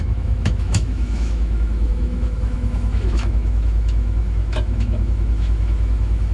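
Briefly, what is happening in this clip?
Amel Super Maramu sailboat's inboard diesel engine running steadily under way, a constant low rumble with a steady hum. A few sharp clicks or knocks come now and then over it.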